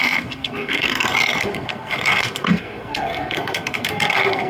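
A knife blade scraping along a slate pencil, shaving it down in a series of short, quick scraping strokes with sharp clicks.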